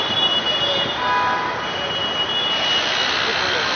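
Street background noise: a steady traffic hum with indistinct voices of people gathered close by, and a few faint, thin, high tones held for about a second each.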